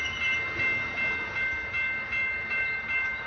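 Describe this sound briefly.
Amtrak Auto Train's Superliner bilevel passenger cars rolling past at steady speed, a continuous rumble of wheels on rail. Over it, a crossing bell keeps ringing in steady high tones.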